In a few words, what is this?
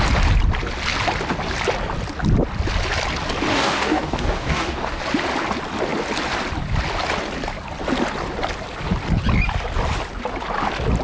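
kayak paddling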